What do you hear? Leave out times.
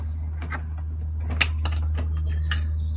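Occasional sharp clicks and taps as the bonnet lock barrel and its plastic parts are worked by hand and pushed out of the housing, over a steady low hum.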